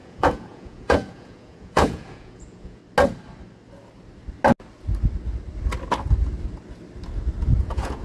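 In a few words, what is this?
chopping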